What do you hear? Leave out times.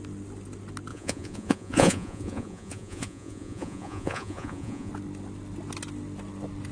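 Scattered light clicks and knocks from tricycle parts being handled and fitted during assembly.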